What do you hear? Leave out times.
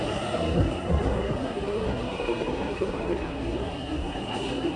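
New York City Subway F train, R160 cars, pulling into an underground station. The wheels rumble on the rails and give off high, steady squeals that change pitch. The sound slowly fades as the train slows along the platform.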